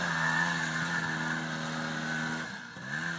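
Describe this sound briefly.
Honda Odyssey FL350 buggy's 350 cc two-stroke single-cylinder engine revving up and down as it drives over gravel.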